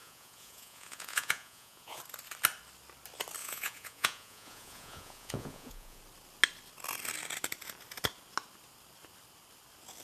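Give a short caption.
Hans Karlsson spoon knife (a hook knife) cutting shavings from the bowl of a fresh maple spoon.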